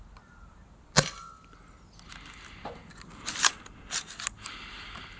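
A ZWQ S200 Nerf pistol shot: one sharp crack about a second in with a short ring after it, then a few lighter clicks as the foam dart strikes near the target.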